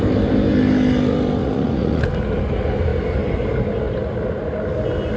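Steady low rumble of wind and road noise from riding along a street. A passing motorcycle's engine drones for the first two seconds or so, then fades.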